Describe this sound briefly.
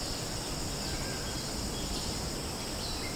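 Steady high-pitched drone of insects, with scattered short high chirps over a low rumble of outdoor noise.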